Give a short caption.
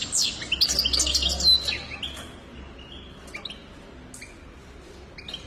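European goldfinch singing.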